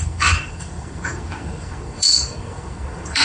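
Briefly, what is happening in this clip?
A wrench clinking and tapping against the nuts and iron parts of an IHC Model M engine as they are loosened: a string of irregular metal clicks, two of them ringing briefly.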